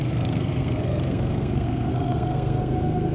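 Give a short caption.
Go-kart engine running, its pitch rising and falling gently as the throttle is worked around the track.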